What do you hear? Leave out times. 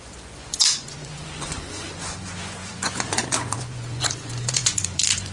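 Hard plastic Beyblade parts being handled and fitted together.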